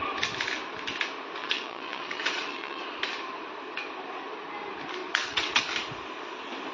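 Plastic clicks and clatter of a rotating spice rack and its jars being handled and fitted together, irregular, with quick clusters of clicks about four and a half seconds in and near the end, over a steady background hiss.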